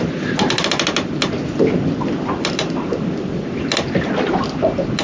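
Fishing reel clicking: a quick run of about eight sharp mechanical clicks about half a second in, then a few single and paired clicks spread through the rest, over a steady low hiss.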